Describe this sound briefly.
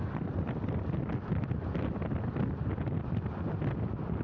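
Wind and road noise of a car travelling at motorway speed: a steady rush with wind on the microphone.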